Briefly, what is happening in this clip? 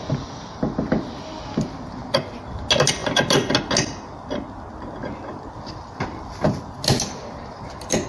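Ratcheting ring spanner clicking in short irregular bursts as it keeps tightening the brass packing nut on a radiator valve's spindle, past its 4.5 ft-lb setting: the packing gland is being overtightened.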